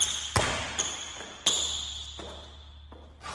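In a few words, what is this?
basketball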